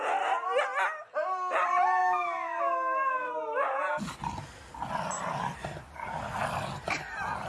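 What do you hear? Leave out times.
Husky-type dogs howling: long, wavering howls that rise and fall, more than one voice at a time.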